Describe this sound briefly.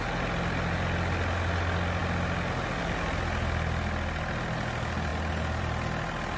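Tractor engine running steadily, driving a belt-powered wheat thresher while wheat sheaves are fed into the drum. There is a low drone that swells and fades slowly, with a steady whirring rush above it.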